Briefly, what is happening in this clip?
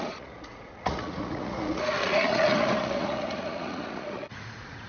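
Stunt scooter wheels rolling on asphalt, in several short clips joined by abrupt cuts.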